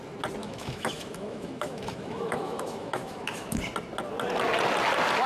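Table tennis rally: the ball clicking off bats and table roughly every half to three-quarters of a second, the strokes coming quicker near the end of the rally. Applause follows as the point ends, with a short shout in the last moment.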